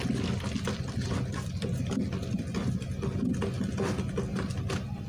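A stirrer knocking and scraping against the sides of a plastic bowl while a thin, foaming liquid-soap mixture is stirred hard: an irregular patter of taps with a few louder knocks.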